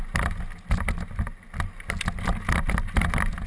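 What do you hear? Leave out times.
Mountain bike descending a rocky dirt singletrack at speed: tyres rumbling over dirt and loose stones, with frequent rattles and knocks from the bike as it hits rocks.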